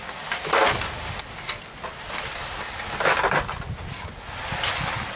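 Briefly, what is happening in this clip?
Flat metal hand shovels scraping into coarse sand and gravel and tipping it into a wheelbarrow.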